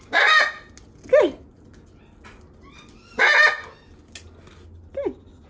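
Parrots calling: two loud, harsh squawks about three seconds apart, with short falling whistles in between.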